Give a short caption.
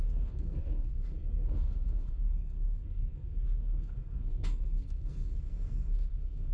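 Steady low rumble of a moving vehicle in motion, with a few faint clicks and knocks.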